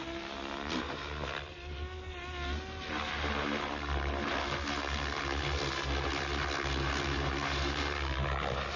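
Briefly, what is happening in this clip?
SAB Goblin 700 electric RC helicopter flying 3D aerobatics: the main rotor chops and whooshes over the whine of its electric motor and gear drive.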